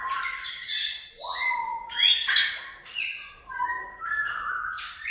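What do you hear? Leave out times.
Parrot calls: harsh squawks mixed with chirps and short whistles, some sliding up or down in pitch, coming in runs with short pauses.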